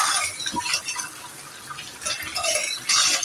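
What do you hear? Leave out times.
A metal spoon scraping and clanking against a steel karahi as chicken pieces and green chillies are stirred and turned. It comes in several bouts.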